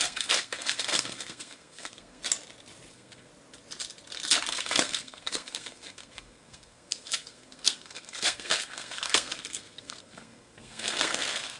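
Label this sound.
card pack wrapper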